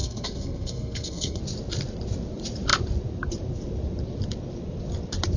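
Scattered short crackles and crunches from a coyote moving over dry leaf litter and nosing at the ground where seed is spread, over a steady background hiss. The crackles come thicker near the end.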